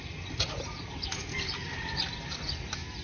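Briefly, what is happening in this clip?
Scattered small metallic clicks and taps as aircraft wheel-brake parts are handled, over a steady low wind rumble, with a few short high bird chirps.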